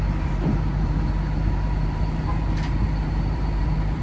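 Heavy engine idling with a steady low hum and a faint high whine, and a short sharp click a little under three seconds in.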